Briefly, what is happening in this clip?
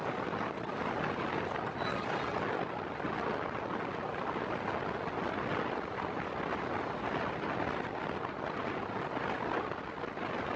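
Passenger train running at speed: steady rumble and rushing noise with wind buffeting the microphone.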